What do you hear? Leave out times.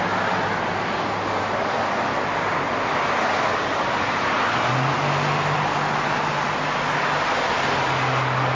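Ferrari FF's V12 engine idling steadily at its exhaust tips.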